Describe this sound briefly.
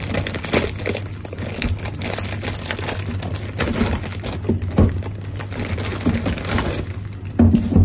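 Plastic wrapping of frozen boiled udon crinkling and tearing as the bag and the individual portion packs are opened by hand.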